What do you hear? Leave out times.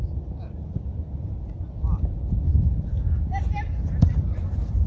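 Youth soccer players and spectators shouting across the field over steady wind rumble on the microphone.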